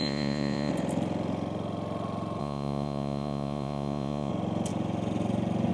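Predator 5000 inverter generator's engine running steadily at its low economy-mode speed. It does not ramp up as a roughly 1500-watt electric heater comes on as a load.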